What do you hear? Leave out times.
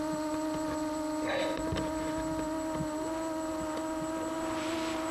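A steady electric hum holding one pitch.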